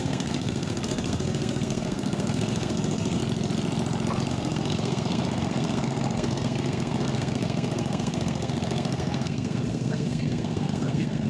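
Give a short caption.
An engine running steadily with a rapid, even pulse, under indistinct voices.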